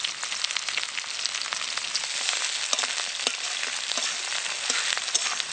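Sliced onions sizzling and crackling in hot oil in an aluminium kadai, with a metal spatula scraping the pan as they are stirred.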